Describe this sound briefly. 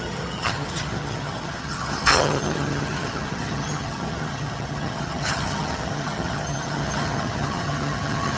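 Freight train passing at close range: steady wheel-on-rail rumble from covered hopper cars, with several sharp knocks.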